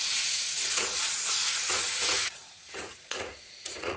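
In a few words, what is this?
frying food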